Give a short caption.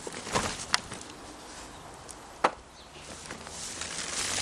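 Freshly dug potatoes knocking as they are dropped into a plastic tray.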